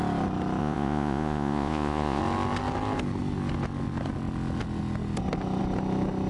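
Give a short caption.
Indian Bobber motorcycle's V-twin engine running through a Vance & Hines 3-inch exhaust, heard from the rider's seat.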